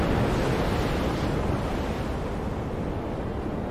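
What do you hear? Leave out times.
Stormy sea waves and wind.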